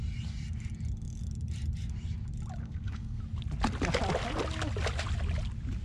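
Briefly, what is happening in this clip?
Water lapping against a small fishing skiff's hull, with a low steady rumble underneath.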